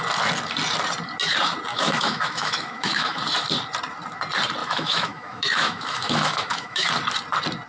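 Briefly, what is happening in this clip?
Metal spatula scraping and knocking against a metal wok as crabs in thick sauce are stirred.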